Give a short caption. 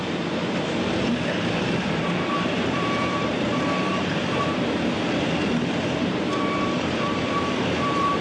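Loud, steady industrial machinery noise, through which a forklift's reversing alarm beeps in two short runs of evenly spaced beeps.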